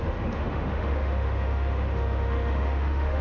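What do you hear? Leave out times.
Caterpillar C15 diesel of a 2006 Peterbilt 379 running steadily at low revs as the loaded B-train rig backs slowly.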